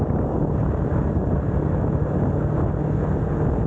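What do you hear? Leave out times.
Wind rushing over the microphone of a moving Kawasaki Ninja 250R, with the bike's parallel-twin engine running underneath.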